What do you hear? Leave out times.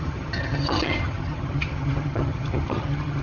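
Water poured from a bottle into a pan of curry, with a wooden spatula stirring and scraping against the pan.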